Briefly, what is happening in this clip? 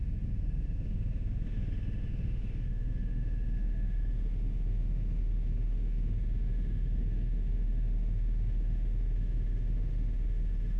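Helicopter cabin noise in flight: a loud, steady low rumble of the rotor and engine with a thin, steady high whine above it.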